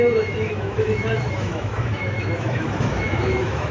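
Indistinct voices over a steady background noise.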